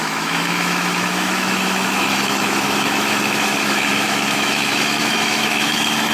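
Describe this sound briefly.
Lifted Dodge Ram 250 pickup's engine working under load as it pulls a stuck pickup on a tow strap.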